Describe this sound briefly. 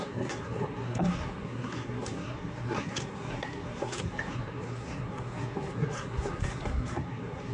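Eating sounds: chewing and small clicks of utensils against bowls.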